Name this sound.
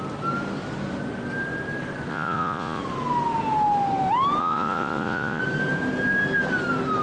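siren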